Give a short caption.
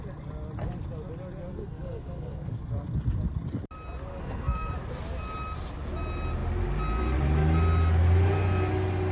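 A Hidromek backhoe loader's diesel engine running, with a reversing alarm sounding a steady train of beeps. Voices are heard in a quieter stretch.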